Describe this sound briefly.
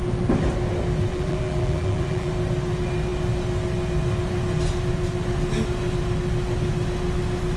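JR West 521 series electric train under way, its Mitsubishi IGBT inverter and traction motors whining over a steady rumble of wheels on rail.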